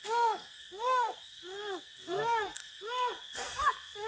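A person crying out in a rapid series of short, high wails, about two a second, each rising and then falling in pitch, like hooting sobs.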